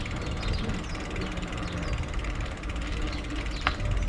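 Bicycle freewheel ticking rapidly as the bike coasts, over a steady low rumble, with one sharp click about four seconds in.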